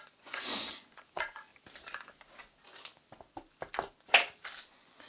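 Irregular light knocks and clinks of things being handled and moved about, with a brief rustle about half a second in and the sharpest knock about four seconds in.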